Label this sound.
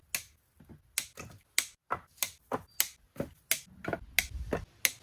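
wood chopping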